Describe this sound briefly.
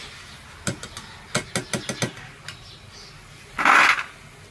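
A metal wire skimmer clattering against a metal kadhai and a steel plate as fried pakoras are lifted out and tipped off: three loud clanks with runs of quick rattling taps between them. Hot oil sizzles faintly underneath.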